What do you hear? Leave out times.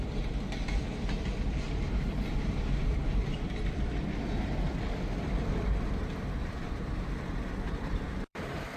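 Steady low rumble of a car driving on a gravel road, heard from inside the cabin.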